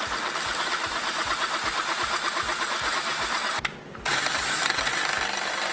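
Cordless right-angle drill boring a hole through a metal suspension knuckle held in a vise, the motor and bit running steadily with a rhythmic pulsing. It stops briefly about three and a half seconds in, starts again, and stops near the end.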